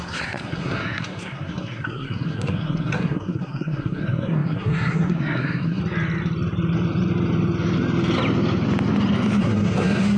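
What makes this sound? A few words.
bird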